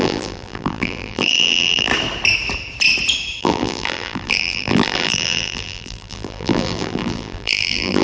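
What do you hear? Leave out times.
Tennis rally.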